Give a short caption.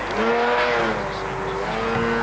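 Electric ducted fan of a 3D-printed RC seagull glider whining in flight, its pitch wandering with the throttle.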